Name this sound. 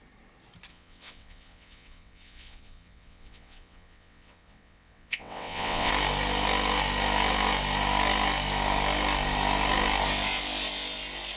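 wood lathe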